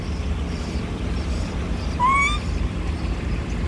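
A young macaque gives one short coo that rises slightly in pitch, about two seconds in, over a steady low rumble of road traffic.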